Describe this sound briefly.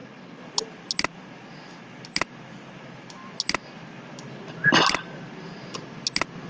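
Computer mouse clicking, about ten sharp single clicks at irregular intervals, while handwriting is drawn on screen with the mouse.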